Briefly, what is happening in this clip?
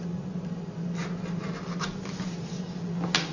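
Rotary cutter rolling through suede leather on a rubber board.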